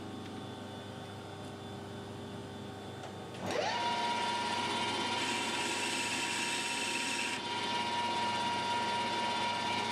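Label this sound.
lathe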